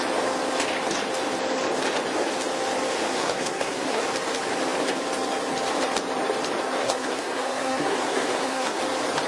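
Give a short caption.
Deck noise of a pole-and-line tuna fishing boat: a steady rush of water and wind over a constant machinery hum, with scattered sharp clicks and knocks.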